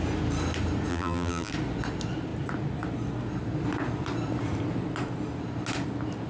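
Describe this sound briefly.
A spoon clicking irregularly against the sides of a bowl as gram-flour (besan) batter is stirred and beaten smooth with water, over a low steady hum.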